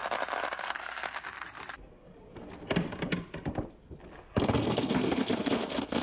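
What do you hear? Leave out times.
Many glass marbles clattering and clicking against each other as large balls roll through a tray packed with them, in several stretches with short lulls between.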